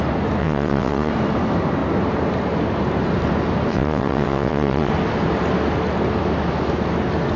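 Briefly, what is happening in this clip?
Steady low hum and rumble of the passing cruise ship Bolette's machinery, with a faint steady tone, under wind on the microphone and the wash of water.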